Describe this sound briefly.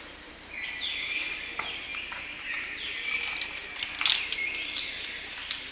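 Birds calling in a sinkhole.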